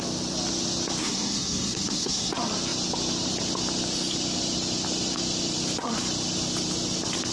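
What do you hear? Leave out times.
Tennis rally on a hard court.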